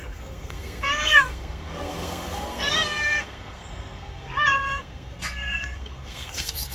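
Domestic cat meowing four times, a second or two apart, the last call fainter.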